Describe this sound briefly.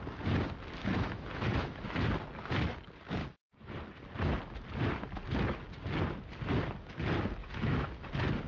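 A column of soldiers marching in step.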